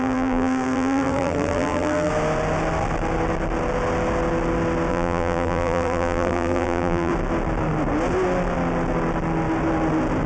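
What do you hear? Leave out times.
Ferrari F430 GT race car's V8 engine heard from inside the cockpit while driving on track, its pitch rising and falling with the throttle.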